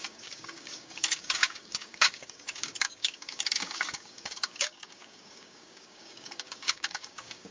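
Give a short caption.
Steel hand tools clinking and clicking: sockets rattling on a socket rail, and a ratchet wrench being worked on the bolts that hold the pedestal to the lathe bed.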